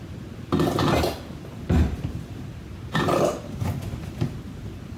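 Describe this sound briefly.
Handfuls of sliced carrots dropping through a plastic canning funnel into a glass mason jar, in three short rattling bursts.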